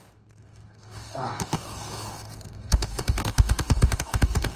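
Homemade 3D-printed airsoft BB marker firing in rapid strings of sharp clacks. The firing stops briefly, a short noise fills the pause, and then the rapid firing resumes about three seconds in.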